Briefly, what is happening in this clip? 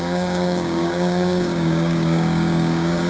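The 120cc two-stroke gasoline engine of a 105-inch Laser 230Z giant-scale RC plane, an RCGF 120, running in flight.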